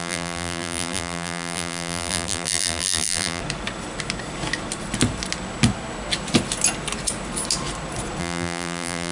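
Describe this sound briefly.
Hands handling a smartphone's display module and frame: scattered small clicks and light clatter of phone parts and tools.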